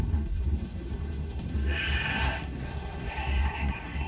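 Sheep bleating twice, long wavering calls about two and three and a half seconds in, over a heavy low rumble of fire.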